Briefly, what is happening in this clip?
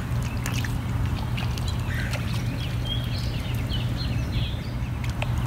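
Hen mallard's faint, short calls and bill clicks while dabbling at the water's surface, scattered through a steady low rumble of outdoor background noise.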